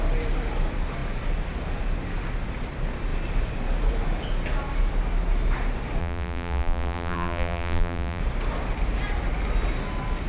Taichung Station, Taiwan - soundwalk
Arrive at the station, After the underpass, Then out of the station, Zoom H4n+ Soundman OKM II
Zhong District, Taichung City, Taiwan, 8 October 2013, 10:57